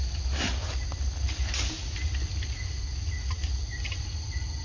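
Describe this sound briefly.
A steady, high-pitched chorus of forest insects buzzing over a low rumble.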